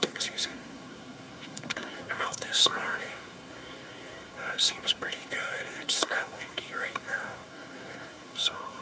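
A young man whispering to the camera in short phrases, breathy with sharp hissed consonants.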